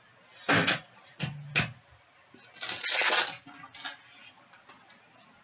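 Trading cards handled by hand: a sharp knock about half a second in, a couple of softer taps, then a longer papery rustle of cards sliding against each other around two and a half to three and a half seconds in.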